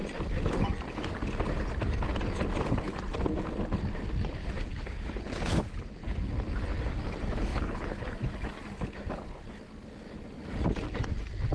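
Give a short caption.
Mountain bike riding fast down a dirt trail: wind buffeting the camera microphone over the tyres rolling on dirt and the bike rattling.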